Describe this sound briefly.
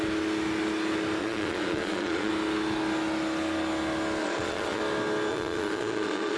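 Konan 1400 W electric pressure washer running with its carbon-brush motor and pump under load: a steady hum with the hiss of the high-pressure water jet from the spray lance.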